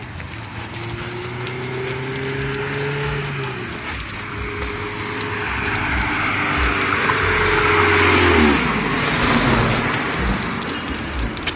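A motor vehicle driving past on the street: engine and tyre noise build to a peak about eight and a half seconds in, and the engine's pitch drops as it goes by.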